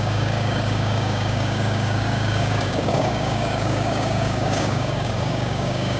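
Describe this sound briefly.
ATV engine running steadily at low speed as the quad rolls over a rough dirt trail, with a few knocks and rattles from the bumps.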